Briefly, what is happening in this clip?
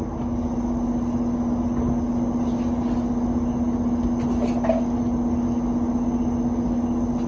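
Steady hum of a room appliance's electric motor, with one low droning tone.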